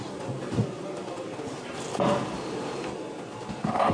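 A kitchen knife cutting through a thin sheet of ground chicken paste and knocking on a wooden cutting board: two sharp knocks, one about two seconds in and one near the end.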